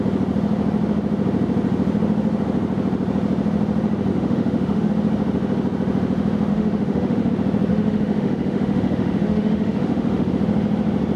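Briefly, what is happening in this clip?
A steady, loud low mechanical hum, like a motor running without let-up, with no change in pitch or level.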